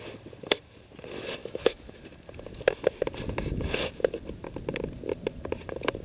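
Irregular sharp clicks, crackles and scrapes as a cat runs over dry leaves and twigs and claws at a tree trunk, with a low wind rumble on the microphone about three and a half seconds in.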